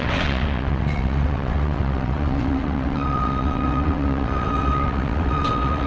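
A vehicle's reversing alarm begins beeping about halfway through, evenly at about one beep a second, over a steady low rumble of engines and street traffic.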